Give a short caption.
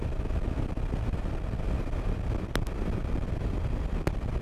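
BMW R1200RT motorcycle on the move at a steady pace: its flat-twin boxer engine under a constant rush of wind and road noise.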